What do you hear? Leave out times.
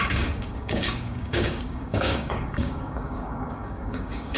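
Footsteps scuffing and crunching on grit and rubble on concrete stairs.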